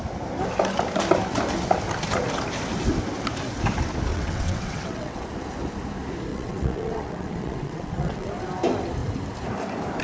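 Fireworks crackling and popping: a rapid run of sharp cracks through the first four seconds, thinning out to scattered pops after that.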